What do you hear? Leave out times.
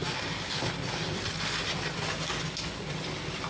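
Soapy sponge scrubbing a glass gas hob, with scattered light clicks and taps as the hand works around the burners.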